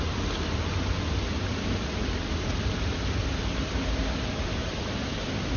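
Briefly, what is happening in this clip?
Water cascading down the stone wall of an entrance-sign water feature, a steady, even rushing.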